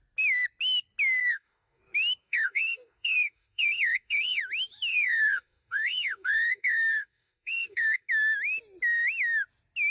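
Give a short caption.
Silbo Gomero, the whistled form of Spanish from La Gomera, whistled with fingers in the mouth. A rapid run of short whistled notes swoops up and down in pitch.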